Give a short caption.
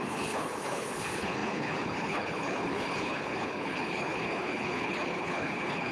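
A Moskva-2024 (81-775/776/777) metro train running in from the tunnel and along the station platform.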